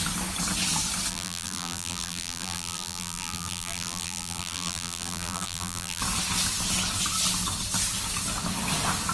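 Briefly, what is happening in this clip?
Homemade salt water poured in a steady stream from a plastic jug into the neck of a plastic 1-litre bottle, filling it.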